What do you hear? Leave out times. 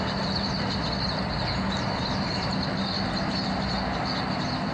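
A flock of finches twittering and chirping continuously, many birds calling at once.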